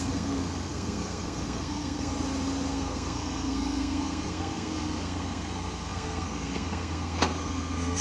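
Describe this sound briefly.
Diesel engines of several hydraulic excavators running steadily under load while digging and loading soil.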